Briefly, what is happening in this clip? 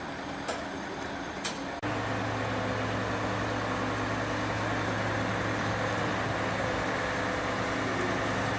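Diesel engine of a Mercedes-Benz fire aerial ladder truck running steadily with a low hum.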